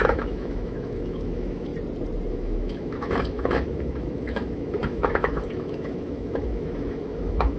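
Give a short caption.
A person eating quietly: soft chewing with scattered small clicks and taps, over a steady low hum.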